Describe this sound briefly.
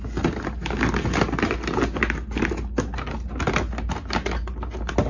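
Plastic food pouch crinkling and crackling as it is handled and cut open with scissors, a dense, irregular run of small crackles and snips.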